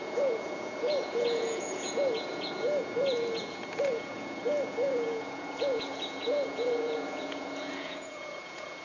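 A chicken clucking softly: a run of about a dozen short, low clucks every half second or so, some drawn out into a longer note, stopping about three quarters of the way through. Faint high chirps sound above them.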